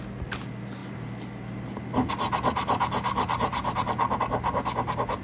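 A plastic scratcher coin scraping the coating off a scratch-off lottery ticket in quick back-and-forth strokes. The scratching starts about two seconds in, runs for about three seconds and stops shortly before the end.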